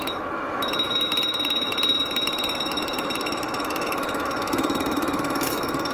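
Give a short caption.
Metal lathe running steadily while turning a metal part in its three-jaw chuck, its gears giving a steady whine.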